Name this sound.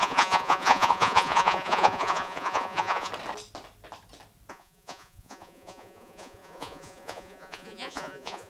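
horse hooves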